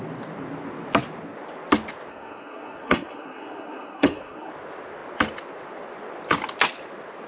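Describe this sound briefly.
A post being pounded into the ground for a bamboo carport frame.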